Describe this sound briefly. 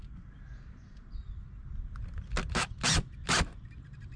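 Cordless drill/driver tightening the bolts on a fender bracket: about nine short, sharp bursts of clicking and scraping at irregular intervals, with a low rumble underneath.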